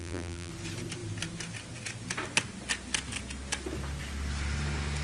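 Cardboard being handled and cut by hand: a quick run of sharp clicks and snips in the middle, then a soft rustle that stops suddenly. A low steady hum runs underneath.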